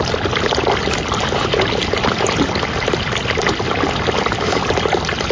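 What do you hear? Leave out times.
Water pouring and splashing steadily as a plastic water jug is filled.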